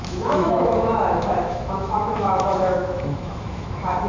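Indistinct, echoing speech from people across a large room, with a few light clicks.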